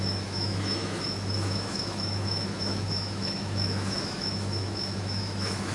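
A high-pitched insect trill with short breaks every fraction of a second, over an intermittent low hum.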